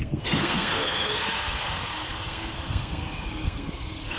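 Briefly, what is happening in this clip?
Handheld power drill boring dowel holes into the edge of a wooden boat plank, running steadily with two brief stops. The holes are for the wooden pegs (pasak) that join the planks in traditional boat building.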